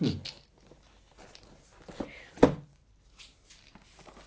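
Packaging being handled and opened: light rustling with a few knocks and clicks, the sharpest and loudest a little under two and a half seconds in.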